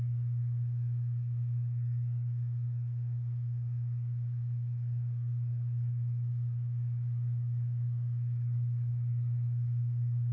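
Steady low electrical hum, one unchanging low-pitched tone, with nothing else heard over it.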